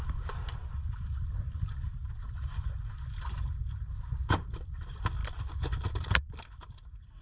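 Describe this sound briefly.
Steady low rumble aboard a wooden outrigger fishing boat, with scattered knocks and two sharp thumps.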